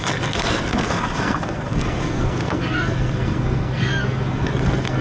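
A boat's motor humming steadily under wind and water noise, with a sharp knock about a second in and a few short, high, curving calls in the second half.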